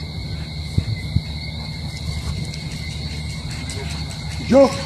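Steady high buzzing of insects, with one short, loud dog bark near the end.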